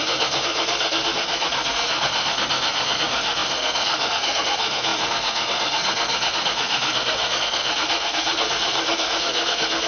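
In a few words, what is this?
engine starter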